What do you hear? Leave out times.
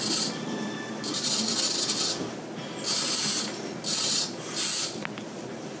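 Hobby servo motor whirring in short bursts as it swings a pencil pointer back and forth, following a potentiometer turned by hand.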